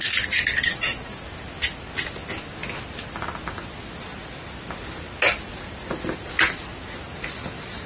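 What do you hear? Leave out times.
Clicks and snicks from a snap-off utility knife cutting the seal stickers on a cardboard phone box.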